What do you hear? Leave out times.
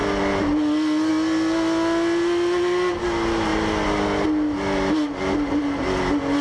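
Porsche GT3 Cup race car's 3.8-litre flat-six engine at full racing pace, heard from inside the stripped cabin. The engine note climbs steadily and falls away suddenly several times, as on upshifts and braking.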